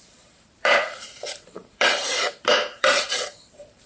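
Chopped pineapple being scraped off a wooden cutting board into a plastic bowl: four sharp scrapes and knocks, each fading quickly, as the pieces slide off the board's edge and drop into the bowl.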